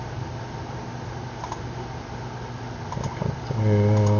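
Sparse computer-mouse clicks, about four: single clicks, then a quick pair, as points are placed on a spline in a CAD program. Near the end comes a held, steady-pitched hesitation sound in a man's voice, louder than the clicks.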